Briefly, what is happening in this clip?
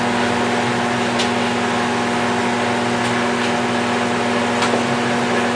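Steady electrical hum with hiss, with a few faint clicks.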